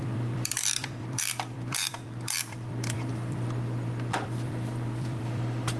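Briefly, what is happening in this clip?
Push-type MTP connector cleaner clicking as it is pushed onto a fiber-optic connector's end face.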